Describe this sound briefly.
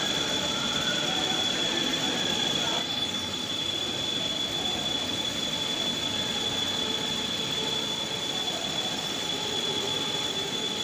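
Metal lathe boring out a bore with a boring bar in a four-way tool post: a steady high-pitched squeal from the cutting tool over the noise of the running lathe.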